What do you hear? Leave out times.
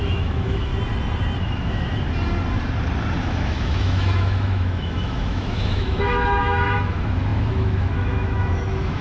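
Busy street traffic, with engines running steadily and vehicle horns honking.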